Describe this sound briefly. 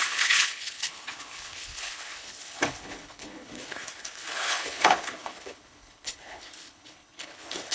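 African elephant browsing, its trunk pulling at a leafy tree: rustling and crackling leaves with sharp snaps of twigs breaking, several times over.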